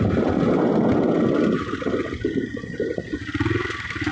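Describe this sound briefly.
Motorcycle ride.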